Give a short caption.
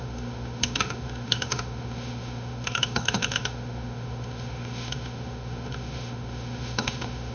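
Typing on a computer keyboard in short, irregular bursts of clicks, over a low steady hum.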